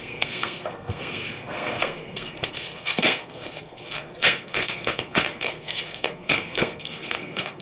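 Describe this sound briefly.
Anna K Tarot deck (indie edition) being hand-shuffled.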